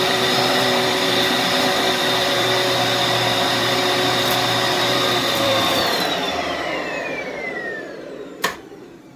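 Eureka bagless upright vacuum running steadily with a high whine, then switched off about six seconds in, its motor winding down with a falling whine. A single sharp click comes near the end.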